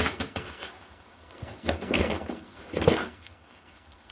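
Close rustling and scuffing handling noise in three short bursts.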